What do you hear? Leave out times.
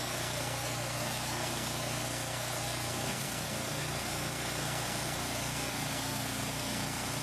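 Snow blower's small engine running steadily at working speed.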